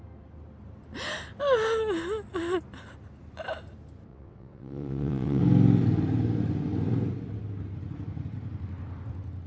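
A woman sobbing in wavering, breaking cries for about two seconds, with two short gasping sobs after. Then a motorcycle engine comes in about four and a half seconds in, is loudest as it passes, and fades as it rides away.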